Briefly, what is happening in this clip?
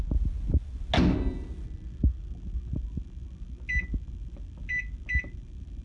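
Microwave oven being loaded and started.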